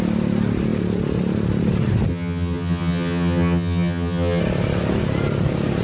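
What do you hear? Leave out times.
An engine running steadily.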